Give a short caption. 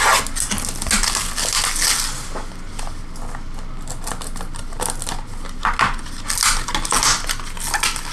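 A box of trading cards being opened by hand, with its cardboard packaging and pack wrapper tearing and rustling. Many short sharp tears, crinkles and small knocks come one after another.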